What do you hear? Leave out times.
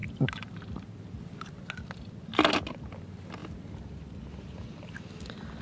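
River snail shells clacking and scraping together as they are handled, in a few sharp knocks.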